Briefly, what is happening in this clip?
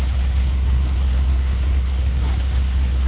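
Sea Ray 330 Sundancer cruiser under way with its MerCruiser 454 (7.4 L) inboard power: a loud, steady low rumble of engine, wind and water rushing past the hull.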